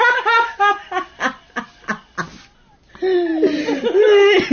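A man and a woman laughing: a run of quick laughter pulses that die away about two and a half seconds in, then after a short lull laughing voices start again near the end.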